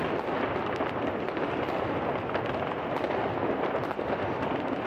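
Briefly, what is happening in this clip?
Many New Year's Eve fireworks rockets and firecrackers going off at once, countless bangs and crackles merging into a steady, unbroken din.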